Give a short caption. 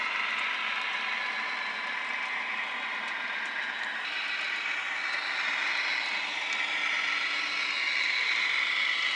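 HO scale model diesel locomotives running with DCC sound, a steady diesel engine drone from their small onboard speakers.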